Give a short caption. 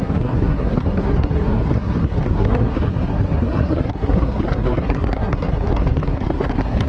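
Wind buffeting the microphone of a camera on a moving go-kart, mixed with the kart's engine running under load. The noise is loud and steady throughout.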